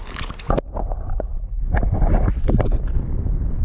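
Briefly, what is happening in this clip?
Muffled underwater sound from a camera dipped in a stream: a deep, steady rumble of moving water with many small knocks and clicks.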